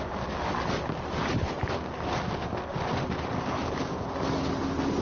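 Rustling and scuffing in dry pine-needle litter, with a few sharp knocks around one and a half seconds in, over a steady outdoor hiss. A low steady hum comes in about three and a half seconds in.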